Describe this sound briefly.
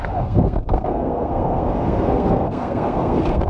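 Loud wind rushing over the microphone as a rope jumper falls from a tall chimney.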